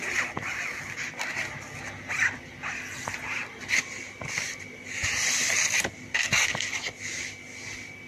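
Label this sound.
plastic sleeve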